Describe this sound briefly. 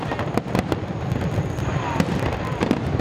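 Aerial firework shells bursting in a dense barrage.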